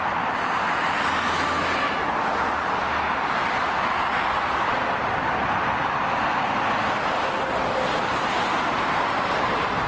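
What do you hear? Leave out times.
Continuous road traffic: lorries, vans and cars passing on a fast dual carriageway, giving steady tyre noise and diesel engine drone.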